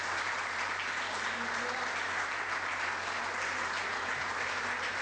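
Audience applauding: a dense, steady clapping.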